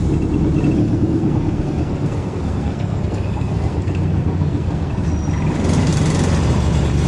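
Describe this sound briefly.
Interior of a Wright StreetLite single-deck bus on the move: the diesel engine drones steadily while loose fittings and panels rattle with it. A few short hisses of air.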